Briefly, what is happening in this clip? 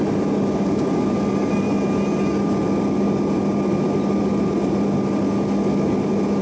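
Steady cabin noise inside a Bombardier CRJ-900LR airliner in flight: a loud rush of air with an unchanging low hum and a thin, higher, steady whine from its rear-mounted turbofan engines.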